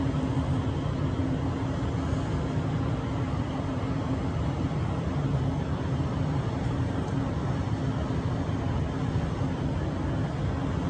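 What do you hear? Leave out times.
Steady low rumble of city street traffic with a constant low hum under it, unchanging in level.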